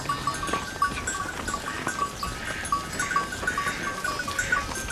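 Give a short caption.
Flock of sheep and goats on the move, their bells clinking over and over.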